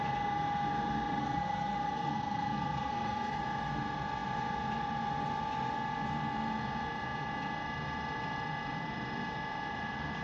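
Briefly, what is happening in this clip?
A steady machine hum: several unchanging high whining tones over a low rumble, holding at one level throughout.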